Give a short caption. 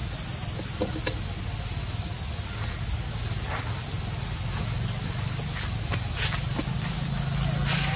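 Insects droning steadily at a high pitch, with a few faint scattered clicks and rustles.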